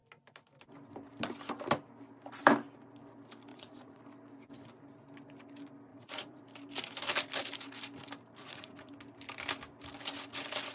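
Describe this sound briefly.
Unboxing handling of a MacBook Pro and its packaging.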